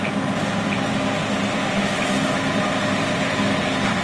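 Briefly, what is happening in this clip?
Steady running of a John Deere 8245R tractor's Final Tier 4 six-cylinder diesel under load, pulling a forage wagon, mixed with the hum of a forage harvester chopping corn and blowing silage alongside. The sound grows louder as the machines draw closer.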